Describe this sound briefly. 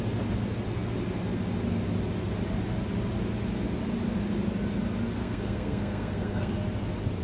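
Steady low hum from a diesel passenger train standing at the platform with its engines running.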